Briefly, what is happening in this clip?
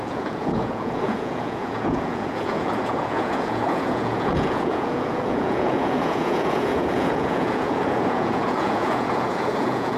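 Outboard engines of high-performance powerboats running at speed through the inlet, mixed with the rush of water and spray off the hulls.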